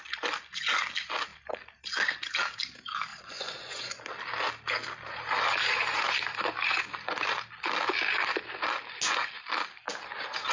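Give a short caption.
Ice being bitten and chewed close to a clip-on microphone: a stream of sharp crunches. There are stretches of dense, continuous grinding as mouthfuls are broken down.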